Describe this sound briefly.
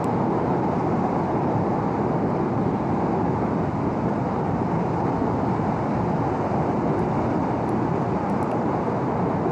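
Large car ferry Azalea's machinery running steadily as she pulls away from the quay, with water churning along her hull.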